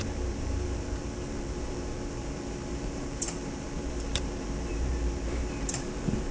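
A handful of sharp computer mouse clicks, spaced irregularly, over a steady low hum of computer or room noise.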